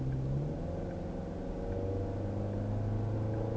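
Car engine and road noise heard from inside the cabin while driving. The engine note drops to a lower pitch about half a second in, then holds steady.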